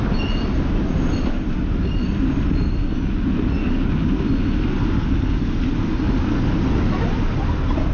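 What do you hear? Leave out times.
Wind rushing over the microphone and road rumble during a bicycle ride along a street.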